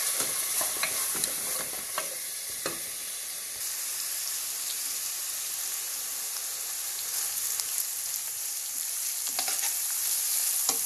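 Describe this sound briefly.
Food sizzling in hot oil in a pan, stirred with a utensil that clicks against the pan now and then.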